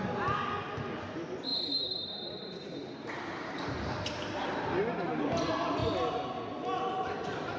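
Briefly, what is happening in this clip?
A basketball being dribbled and bounced on an indoor court during play, with players and onlookers talking and calling out in a large echoing hall.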